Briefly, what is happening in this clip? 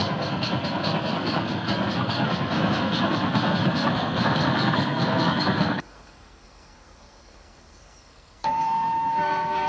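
Steam locomotive running at speed.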